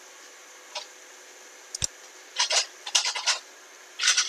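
A computer mouse clicking and being slid across the desk: a sharp click about two seconds in, and short scraping rubs in several bursts.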